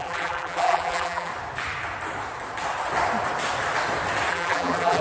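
Table tennis ball clicking off bats and the table during a doubles rally, a sharp click roughly every half second.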